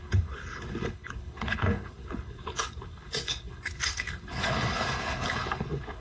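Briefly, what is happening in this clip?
Close-miked chewing of chicken wings: irregular wet clicks and lip smacks.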